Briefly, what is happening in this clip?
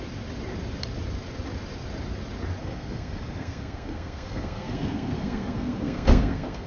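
Steady low rumble of a vehicle running nearby.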